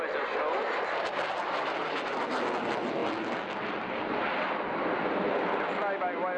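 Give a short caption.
Dassault Rafale's twin Snecma M88-2 jet engines, loud and steady through a low display pass.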